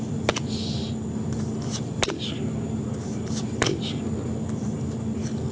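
Trading cards being flipped through by hand: three light clicks and a few short scratchy slides of card against card, over a steady low hum.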